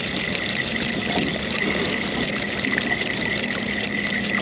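Water splashing and trickling alongside a small boat, with a steady high whine and a low hum underneath.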